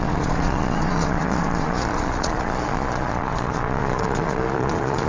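Dry zelkova leaves faintly rustling and ticking as they are plucked from a bonsai forest planting and drop onto the soil, over a steady low hum.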